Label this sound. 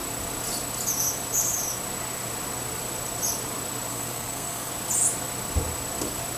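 cat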